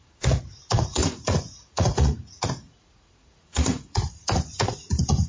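Computer keyboard being typed on, the keystrokes coming in two runs of separate clicks with a pause of about a second between them.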